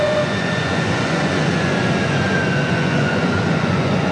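CC-M1325AC3 multi-spindle CNC wood router running: a steady machine whine and hiss, with one tone that falls slowly in pitch through the middle.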